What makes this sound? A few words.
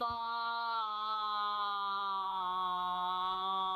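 singing voice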